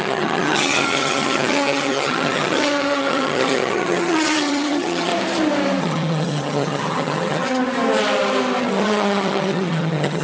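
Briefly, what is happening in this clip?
A stream of endurance race cars going past one after another at speed, their engine notes overlapping. Each note falls in pitch as that car goes by.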